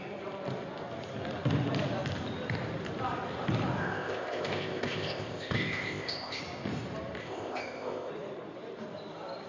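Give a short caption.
Futsal being played in an echoing sports hall: a ball kicked and bouncing on the wooden floor.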